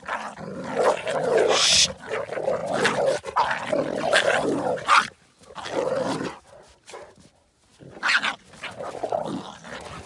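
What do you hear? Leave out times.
Dogs fighting.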